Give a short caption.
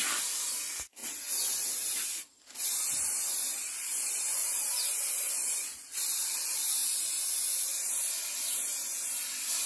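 Aerosol spray-paint can hissing in long continuous bursts, with several short pauses where the nozzle is released.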